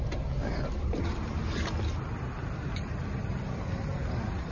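A steady low car rumble with a few light clicks, then a sharper knock about three seconds in, as a wire cat trap is lifted out of the car and set down.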